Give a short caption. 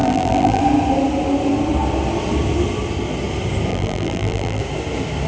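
A Keio 8000 series electric commuter train pulls away from the platform.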